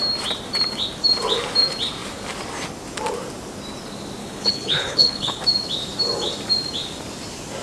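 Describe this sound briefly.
A songbird singing in the forest.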